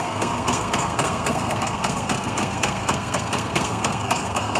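Small air-cooled single-cylinder engine of a three-wheeled cargo motorcycle idling steadily.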